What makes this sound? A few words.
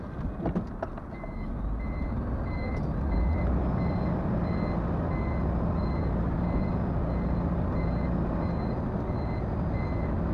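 reversing alarm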